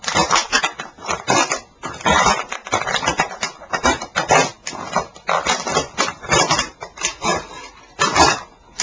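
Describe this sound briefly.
Toy Leopard tank model being crushed under sneakers.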